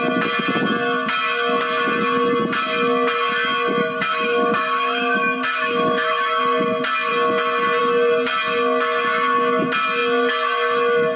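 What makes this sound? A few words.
church bell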